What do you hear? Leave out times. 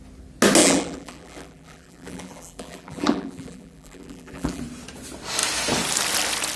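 Hands handling a Bosch hard plastic tool case: scattered knocks and rustling.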